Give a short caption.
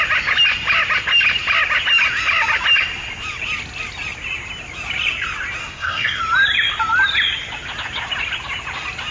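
Wild birds calling.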